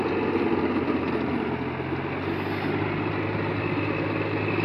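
New Holland four-wheel-drive tractor's diesel engine running steadily under load as it tills deep, flooded paddy-field mud.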